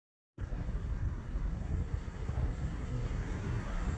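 Silence, then about half a second in, outdoor street sound starts abruptly: a low, uneven rumble of wind on a GoPro action camera's microphone over city traffic noise.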